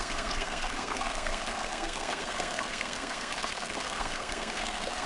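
Steel axe head swished and held in a basin of etching liquid: a steady watery sloshing with a fine crackle of fizzing bubbles, cutting off abruptly near the end.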